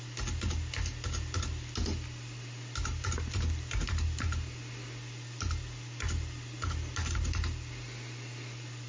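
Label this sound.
computer keyboard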